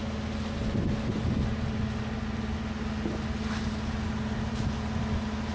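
Steady low motor hum, with a few brief rustling noises between about a half and one and a half seconds in.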